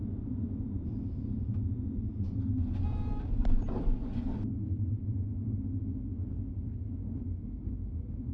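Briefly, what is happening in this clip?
A steady low rumbling drone.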